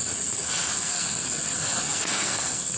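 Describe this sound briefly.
Insects buzzing steadily at a high pitch, with small water splashes and handling noise as hands work a fishing net in a muddy stream.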